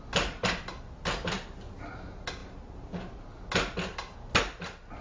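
Sharp, irregular metal-on-metal knocks and clanks, about ten in all, the loudest near the end, as a fabricated steel part is persuaded down into place on a mini bike frame.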